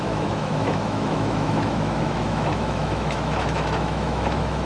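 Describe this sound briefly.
Cabin noise of a 1988 Isuzu Trooper driving on a wet road: a steady low engine hum under an even hiss of tyres on wet pavement, with a few faint ticks.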